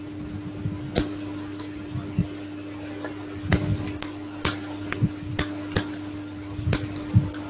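Irregular sharp clicks, most of them in the second half, from someone handling computer controls at a desk while recording. A faint steady electrical hum runs underneath.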